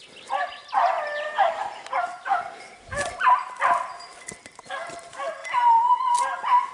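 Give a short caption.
Beagles baying on a hare's trail.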